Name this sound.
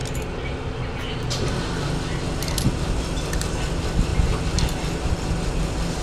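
phone parts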